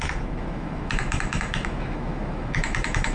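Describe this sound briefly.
Typing on a mechanical keyboard with lubed C3 Banana Split linear switches, a PVD brass plate, ePBT keycaps and an acrylic case.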